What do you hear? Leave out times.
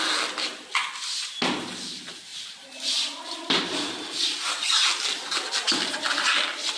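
Thin foam carpet underlay rustling and crackling as it is spread and pressed down by hand.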